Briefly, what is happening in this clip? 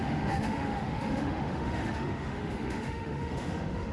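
Tomorrowland PeopleMover ride train rolling along its elevated track with a steady rumble.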